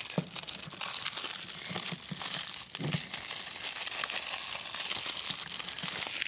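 Clear plastic shrink wrap being torn and peeled off a Blu-ray case: a continuous run of crinkling and crackling.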